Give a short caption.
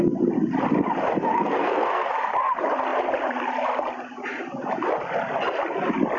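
Small sea waves breaking and washing up the sandy shore close by, with water splashing in the shallows.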